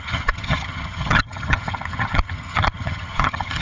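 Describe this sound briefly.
Windsurf board planing over choppy water, heard from a GoPro on the boom: a steady rush of water splashing and slapping against the board, over a low wind rumble, swelling and easing as it crosses the chop.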